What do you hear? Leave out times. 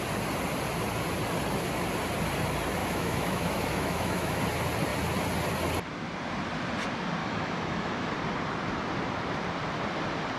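Creek water rushing over rocks and small rapids in a steady wash.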